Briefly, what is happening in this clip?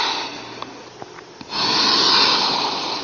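A woman breathing slowly and deeply.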